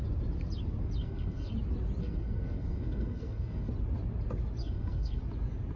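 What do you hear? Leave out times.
Open-air stadium ambience.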